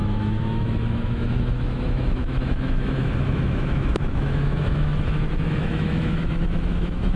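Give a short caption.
2024 Yamaha MT-09 SP's three-cylinder engine through an Akrapovič exhaust, running under way as the bike rides: the engine note climbs slowly under light throttle.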